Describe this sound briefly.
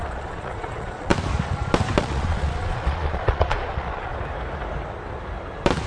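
Starmine fireworks barrage.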